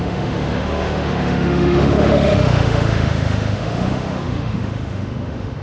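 A motor vehicle passing by: its engine noise builds to its loudest a little under two and a half seconds in, then fades away.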